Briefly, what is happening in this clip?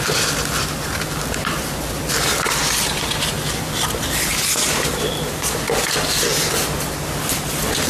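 A square sheet of origami paper rustling and crinkling as hands fold it and press down the creases. It comes as faint, scattered crackles, with a few sharper ones.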